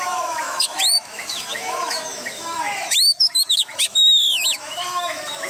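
Oriental magpie-robin (kacer) singing: loud, sharp sweeping whistled notes about half a second in, then a quick run of them from about three to nearly four and a half seconds in, over a background of voices.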